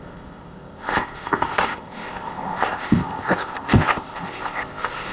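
Photo prints being handled and slid over one another: scattered short paper crackles and light taps.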